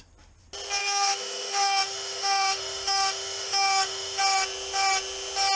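A small handheld power tool runs steadily while its bit is worked against an aluminum knife handle scale to texture the metal. A louder whine swells over the hum about three times every two seconds as the bit bears on the scale. The tool starts just under a second in and cuts off abruptly.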